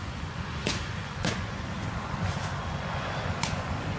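Four sharp smacks during a softball pitch, the loudest about one and a half seconds in, including the ball popping into the catcher's mitt.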